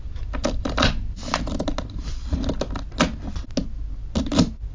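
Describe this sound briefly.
Small magnet balls clicking and clacking against each other as they snap together into rings and a hexagonal sheet.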